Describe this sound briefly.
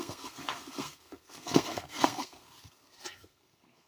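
A thin plastic bag crinkling and rustling in irregular bursts as a ceramic wax warmer is worked back into it.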